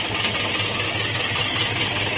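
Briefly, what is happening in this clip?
Mahindra tractor diesel engine running steadily.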